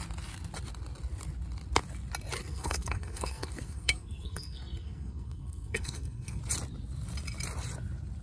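Hands rummaging through loose soil, pulling out ground elder roots: crumbling earth with a scatter of small crackles and snaps as the roots break, two sharper clicks standing out in the middle.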